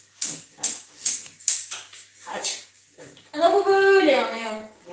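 Gas hob's built-in igniter clicking repeatedly, about two and a half clicks a second for roughly three seconds, as a burner knob is turned to light the gas. About three seconds in, a loud drawn-out voice takes over.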